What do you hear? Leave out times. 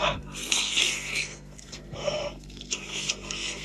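Close-up eating sounds: a person chewing and biting into spicy goat's-head meat.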